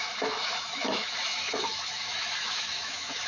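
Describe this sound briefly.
Chicken pieces sizzling in hot oil in a pan, with a silicone spatula knocking against the pan a few times as they are stirred.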